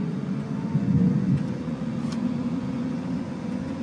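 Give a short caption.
Vehicle running with a steady low rumble and a motor tone that climbs slowly in pitch as it gathers speed.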